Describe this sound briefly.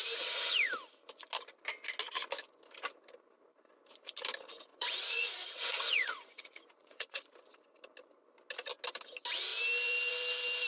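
DeWalt miter saw crosscutting wooden boards, seven short cuts in a row: each time the motor whines up.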